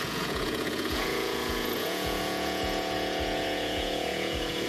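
DeWalt cordless jigsaw cutting through plywood sheathing, running steadily with the motor's pitch shifting slightly about two seconds in.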